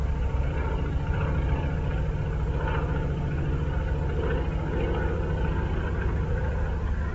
While preparing to launch skydivers an old bi-plane circles overhead the sound of the slow-revving engine echoes from the hills and surrounding landscape. MixPre 6 II 2 x Sennheiser MKH 8020s